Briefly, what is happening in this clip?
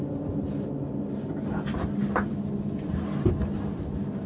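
Knocks and scrapes of a person crawling through a tight rock passage in a cave, with several sharp knocks scattered through it.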